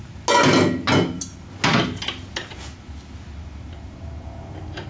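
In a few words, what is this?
torch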